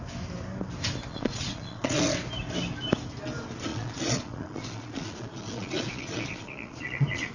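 Plastic trigger spray bottle misting water over seedlings: a series of short hissing spritzes, spaced irregularly about half a second to a second apart.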